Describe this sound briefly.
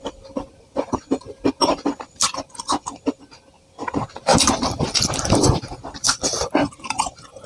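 Close-miked chewing of food by a person eating, with many short mouth clicks, in bouts separated by brief pauses.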